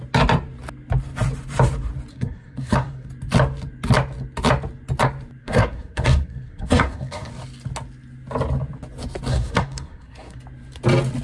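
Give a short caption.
Knife chopping on a cutting board.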